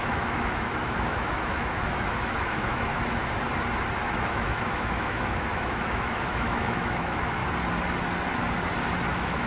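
Road traffic on a busy multi-lane highway, a steady continuous wash of tyre and engine noise with no single vehicle standing out.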